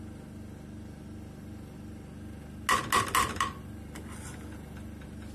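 Kitchenware clinking: four quick, ringing clinks in under a second, about two and a half seconds in, like a metal spoon knocking against a pan or dishes.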